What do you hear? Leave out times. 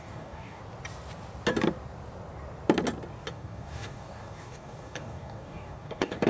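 A power tool being packed into a hard plastic tool case.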